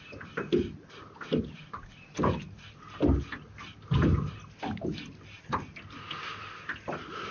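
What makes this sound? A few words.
handling noise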